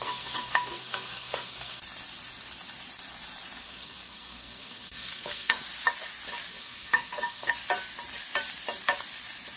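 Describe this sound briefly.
Shrimp and minced garlic sizzling in olive oil in a nonstick frying pan while being stir-fried with a wooden spoon.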